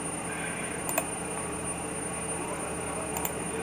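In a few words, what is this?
computer mouse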